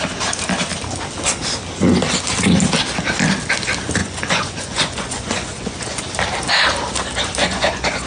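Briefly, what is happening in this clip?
Several small dogs wrestling in play, panting, with scattered short clicks and scuffles throughout and a few brief louder bursts.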